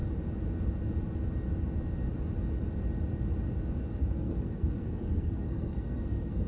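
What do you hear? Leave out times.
Airliner jet engines heard from inside the cabin spooling up to takeoff thrust.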